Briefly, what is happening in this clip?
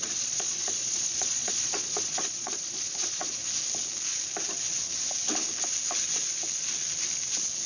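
Fried rice sizzling steadily in a frying pan while it is stirred and turned with a wooden spatula.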